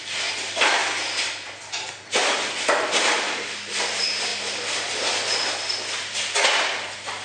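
Sledgehammer hitting the sheet-metal chassis of a gutted CRT television: four hard hits, one about a second in, two close together near the three-second mark, and one near the end, with metal and debris rattling between them.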